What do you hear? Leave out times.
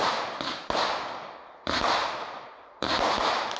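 Fireworks fired in quick succession from street level and bursting overhead.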